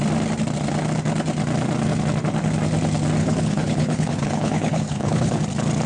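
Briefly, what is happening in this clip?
Top fuel dragster's supercharged nitromethane-burning V8 idling, a steady, unchanging loud drone with no revving.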